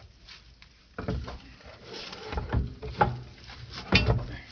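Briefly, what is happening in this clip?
A string of irregular heavy clunks and knocks as a mini excavator's rubber track and wheel are manhandled back into place on the undercarriage.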